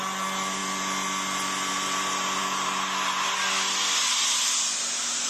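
CNC milling machine facing off an exhaust flange, taking 0.025 in off the face: a steady spindle hum under a loud hiss of the compressed-air blast that cools the cut. The hum drops away about three and a half seconds in while the hiss carries on.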